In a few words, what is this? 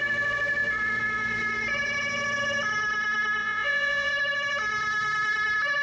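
ambulance siren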